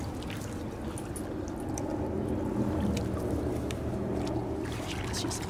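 Shallow water running and trickling steadily, with a low hum underneath. Near the end a mink lunges into the water after a fish with a splash.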